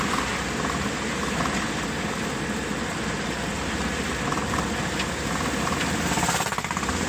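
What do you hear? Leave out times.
A vehicle driving along a road: steady engine and road noise.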